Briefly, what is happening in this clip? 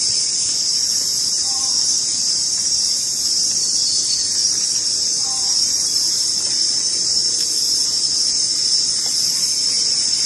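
Rainforest insects in a dense, steady, high-pitched chorus.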